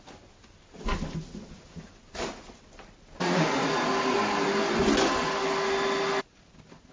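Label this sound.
vacuum cleaner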